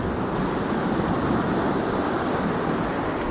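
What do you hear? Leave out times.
Ocean surf breaking and washing around rocks, with wind buffeting the microphone.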